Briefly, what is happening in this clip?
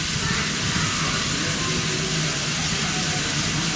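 Steady hiss of escaping steam from a steam locomotive standing in steam, with a faint low hum underneath.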